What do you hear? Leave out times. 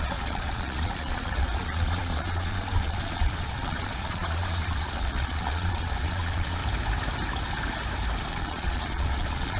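Wind rumbling on the microphone over a steady faint hiss, with no distinct event standing out.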